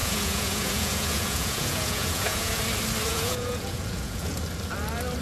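Food sizzling as it fries in a hot pan, a steady hiss that turns much quieter abruptly a little over halfway through.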